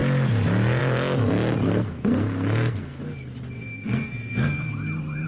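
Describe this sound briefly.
Off-road race truck's engine at full throttle, its pitch climbing and dropping through the gears as it speeds past.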